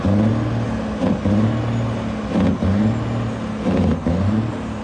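Big-rig semi-truck engine revved loudly in about five repeated bursts of roughly a second each.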